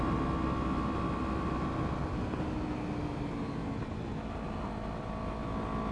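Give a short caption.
Kawasaki Ninja 300's parallel-twin engine and exhaust running under way on the road, with wind noise on the helmet microphone.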